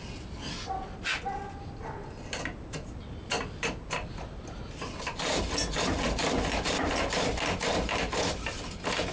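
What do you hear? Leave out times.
Wood being bored on a foot-powered pole lathe with a spear-head bit: a dense, rapid scraping and knocking as the work turns back and forth against the bit.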